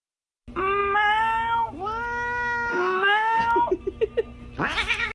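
Black-and-white domestic cat yowling: three long, drawn-out meows of about a second each, followed by a few short chirps and a brief rising call near the end.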